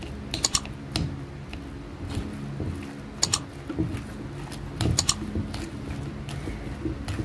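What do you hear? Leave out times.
A metal spoon clinks and scrapes against a ceramic mixing bowl as a thick chopped banana heart mixture is stirred. The sound comes in irregular clusters of quick, sharp clicks, a few at a time, with short pauses between.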